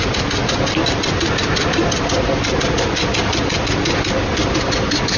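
A stippling brush dabbing acrylic paint onto a glass jar: a fast run of faint, soft taps, about seven a second.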